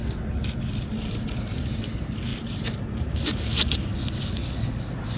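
Fingers handling monofilament fishing line and a weighted hook: faint rubbing and short scratchy rustles, a little louder about three and a half seconds in, over a low steady hum.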